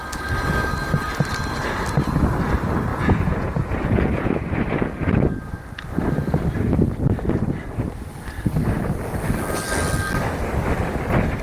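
Wind rushing over the microphone of a camera mounted on a moving road bicycle, with tyre-on-asphalt rumble and scattered small knocks and rattles from the bike.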